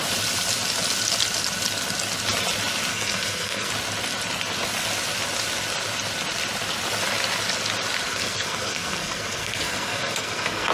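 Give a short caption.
Breadcrumb-coated food frying in plenty of oil in a pan, a steady sizzle, with a few sharp knocks scattered through it.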